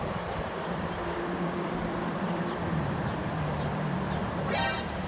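River water rushing over a shallow rocky riffle, with a steady low hum underneath. A brief rising squeak sounds near the end.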